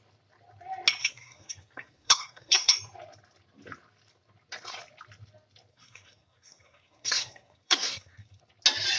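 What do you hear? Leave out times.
Spatula scraping and clattering against a wok as stir-fried vegetables are tossed, in short irregular strokes over a faint low steady hum. The stirring is working a cornstarch slurry evenly into the sauce as it thickens.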